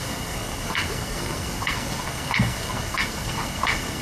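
Five light clicks from the hard plastic of a toy jet shifting in the hand, spaced somewhat unevenly about two-thirds of a second apart.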